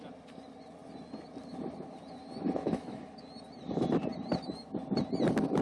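Distant off-road Jeep engine running in a flooded swamp, breaking into loud, rough, crackling bursts of revving about two and a half seconds in and twice more near the end.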